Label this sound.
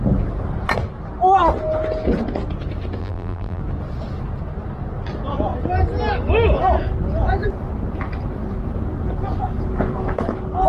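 baseball bat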